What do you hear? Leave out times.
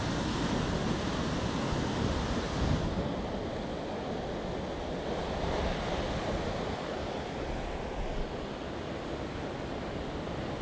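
Ocean surf washing steadily, with wind buffeting the microphone.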